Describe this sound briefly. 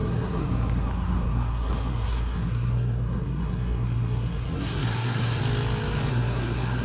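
Scag Tiger Cat zero-turn mower running steadily under load with its blades mowing and mulching leaves.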